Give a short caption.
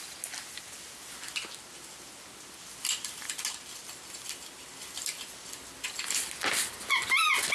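A rubber smiley-face squeaky toy squeaks again and again as a dog's front paw presses on it. The squeaks are short and fall in pitch. They come in two long runs.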